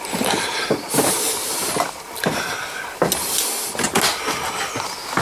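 Footsteps and small handling knocks as someone walks along a barge's narrow corridor: a string of irregular, soft knocks, the sharpest click about four seconds in.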